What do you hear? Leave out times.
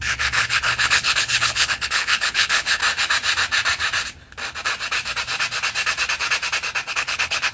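Sandpaper, 180 grit, rubbed briskly back and forth by hand over the rusty steel of an old drawknife blade to loosen the crusty rust.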